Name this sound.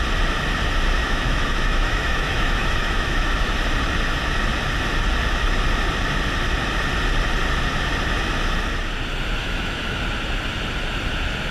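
stream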